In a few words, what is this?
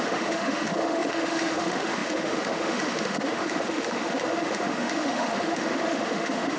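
mechanical hum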